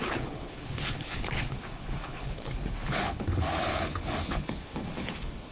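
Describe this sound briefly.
Cardboard box scratching and rustling as a cat paws and scrambles at it.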